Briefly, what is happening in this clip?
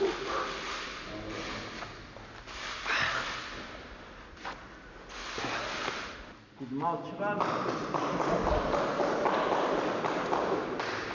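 Scattered thuds and knocks of hex dumbbells being handled and lifted in a large, bare gym room, with voices.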